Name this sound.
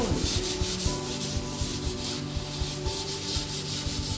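hand sanding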